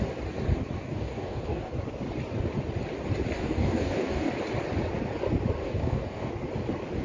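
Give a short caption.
Wind buffeting the microphone in gusts over the steady wash of small waves breaking on a rocky shore.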